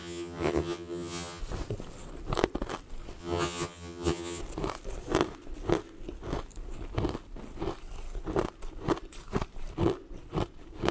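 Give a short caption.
Crushed ice being bitten and chewed close to the microphone: a dense, continuous run of sharp crunches and crackles.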